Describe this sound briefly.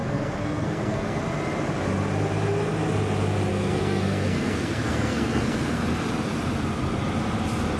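Fire trucks driving past close by: a steady engine drone, and tyres hissing on the wet, slushy road.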